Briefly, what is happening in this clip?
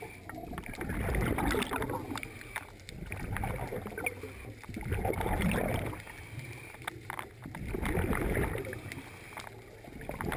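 Scuba divers breathing through their regulators underwater.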